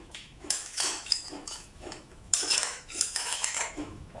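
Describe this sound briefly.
Metal spoon scraping and clicking against a scallop shell as the scallop meat and dipping sauce are scooped out, in a run of short, irregular scrapes and clicks.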